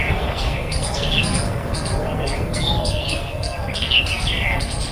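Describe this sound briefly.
Small birds chirping in the surrounding scrub.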